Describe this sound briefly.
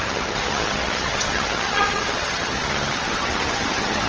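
Steady rain falling on the roofs, an even hiss with a few sharper ticks of drops here and there.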